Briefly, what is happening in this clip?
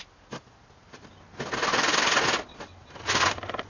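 Handsaw cutting through a round wooden pole to slice off discs.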